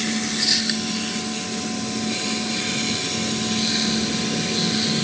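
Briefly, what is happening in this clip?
Pressure washer running.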